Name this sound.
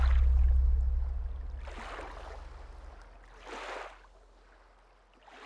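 waves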